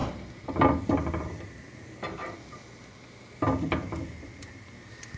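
A utensil scraping and knocking against a frying pan as a pancake and egg are rolled up, a few short strokes with the loudest at the start and about three and a half seconds in, over a faint sizzle.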